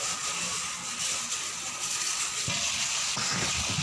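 Raw chicken liver being mixed with egg, corn flour and spice powders in a stainless steel bowl: wet squishing and stirring noise. There is a sharper knock or scrape against the bowl about three and a half seconds in.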